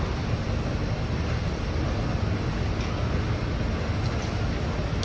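Steady, low rumbling background noise of a large event venue, with no distinct events standing out.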